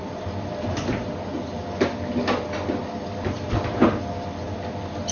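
A few sharp knocks and clicks of a kitchen door being opened and shut while a bottle of dressing is fetched. The loudest knock comes about three and a half seconds in, over a steady faint hum.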